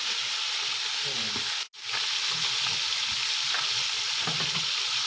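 Boneless milkfish (bangus) pieces sizzling steadily as they fry in hot oil in a pot, with a wooden spatula scraping and turning them. The sizzle cuts out for an instant about one and a half seconds in.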